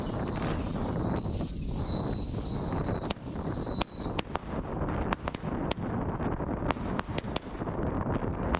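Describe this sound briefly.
Fireworks going off.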